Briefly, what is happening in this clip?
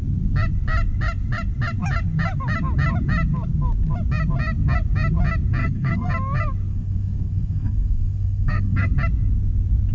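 Canada goose calling.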